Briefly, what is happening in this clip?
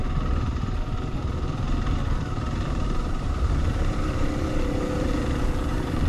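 Motorcycle engine running steadily while riding.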